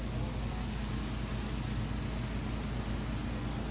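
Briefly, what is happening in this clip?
A few sharp clicks and knocks in quick succession as a hand pushes through a vending machine's hinged delivery flap, over a steady low rumble.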